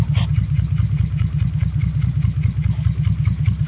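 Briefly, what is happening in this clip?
Small model Stirling hot-air engine running steadily on its spirit burner: a low, rapidly pulsing hum with faint light ticks from the mechanism.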